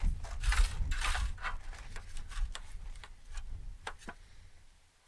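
A table knife scraping and clicking against a stainless steel plate as a pancake is cut, with several sharp clinks in the second half. A low rumble of wind on the microphone runs underneath and drops out briefly near the end.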